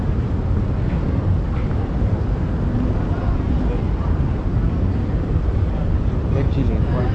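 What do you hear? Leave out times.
Airport terminal ambience: a steady low rumble.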